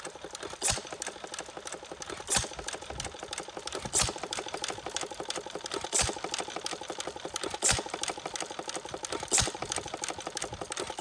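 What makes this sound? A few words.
hit-and-miss engine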